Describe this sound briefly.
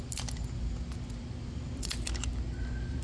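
Handling of plastic toy packaging: the seal strips on Toy Mini Brands plastic capsule balls are peeled off in several short tearing rips, with scattered plastic clicks and rattles in between.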